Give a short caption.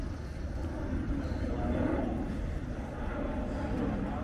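Indistinct voices of people talking as they walk, too faint to make out, over a steady low rumble.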